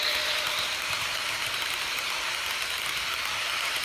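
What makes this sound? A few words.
model train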